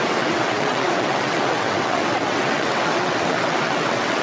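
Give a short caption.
Steady rush of a fast-flowing mountain stream.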